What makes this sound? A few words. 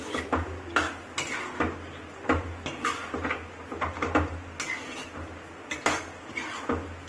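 spoon in pan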